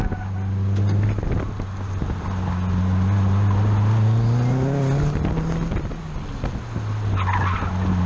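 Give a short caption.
Car engine heard from inside the cabin during an autocross run, revving up through the gears and falling back as the driver lifts and shifts. Tyres squeal briefly through corners several times.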